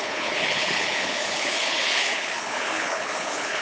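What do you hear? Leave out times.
Jet airliner engines running at low taxi power: a steady rushing noise that swells and eases a little, with a faint held tone underneath.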